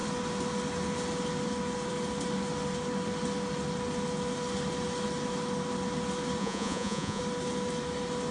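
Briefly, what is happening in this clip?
Plastic pelletizing line running: a steady, loud machine noise with a constant whine, from the motors and the cooling fan over the pellet conveyor.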